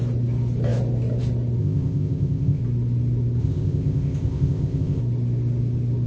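A steady low hum with a few faint, short clicks.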